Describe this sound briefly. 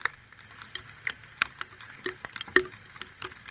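Raindrops tapping irregularly on a hard surface close to the microphone: a quiet, uneven patter of sharp little clicks.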